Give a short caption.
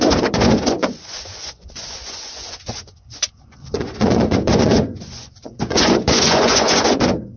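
Body hammer striking the 1932 Chevy coupe's sheet-steel roof against a dolly, in runs of quick ringing taps broken by short pauses, as the welded roof-insert seams are hammered smooth.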